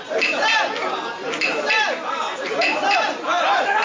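Many mikoshi bearers chanting and shouting together as they carry the shrine, a dense mass of overlapping voices rising and falling in rhythmic surges.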